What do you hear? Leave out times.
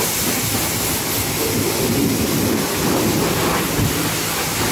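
High-pressure wand of a self-service car wash spraying water onto a car's body: a steady hiss of spray over a faint, steady low hum. A few short knocks cut through it.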